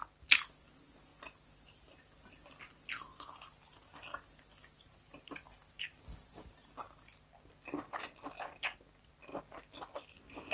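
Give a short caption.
Close-miked chewing and biting of food: many short, irregular crunches and mouth clicks.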